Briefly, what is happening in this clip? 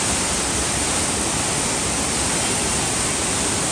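Muddy floodwater rushing through the open gates of a river barrage.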